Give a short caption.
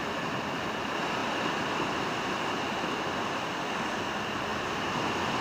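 Sea surf breaking on a rocky shore.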